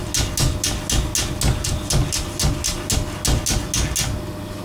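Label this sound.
cat scratching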